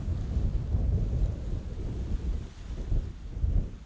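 Strong gusting wind buffeting the camera microphone, a loud low rumble that rises and falls with the gusts.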